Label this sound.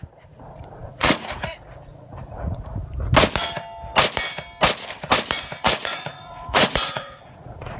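rifle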